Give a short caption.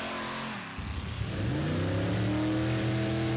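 Mud truck engines revving hard as the trucks churn through a mud pit, with a rushing noise of spray over them and abrupt changes between runs.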